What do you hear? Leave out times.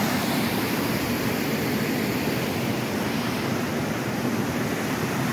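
Steady rush of the Triberg waterfalls, water cascading over rocks.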